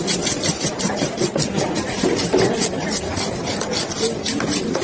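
Large knife working a barracuda (vellai ooli) on a wooden chopping block: a quick run of short rasping scraping strokes, several a second, broken by a few sharper knocks of the blade against the wood.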